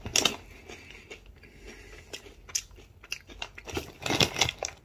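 A Cheetos corn snack being chewed with mouth-close crunching. There is a crisp crunch about half a second in, then scattered quieter crunches and a denser run of crunching around four seconds in.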